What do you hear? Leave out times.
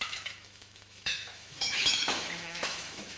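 Plates, glasses and cutlery clattering on a restaurant table.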